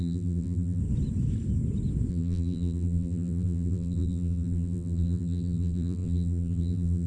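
Steady wind rumble buffeting the microphone, with faint, short high-pitched chirps scattered throughout.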